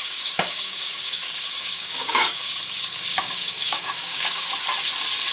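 Cumin seeds sizzling and crackling in hot ghee in a metal pot, with a few sharp clicks as a metal spoon stirs them.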